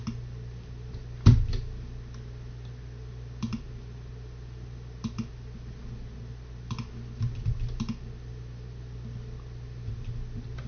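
Computer mouse button clicks, several in quick pairs, every second or two, with a louder click and a dull thump about one and a half seconds in, over a faint low hum.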